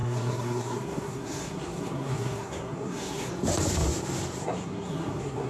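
Microwave oven running with a steady electrical hum, with one short knock or clatter about four seconds in.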